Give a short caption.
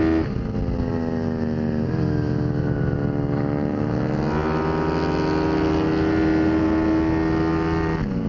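Yamaha Mio scooter's race-tuned engine at full throttle on a track, heard onboard.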